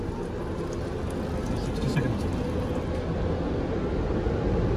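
Automatic car wash dryer blowers rushing air over the car, heard from inside the cabin: a steady rush that grows gradually louder as the car passes under them.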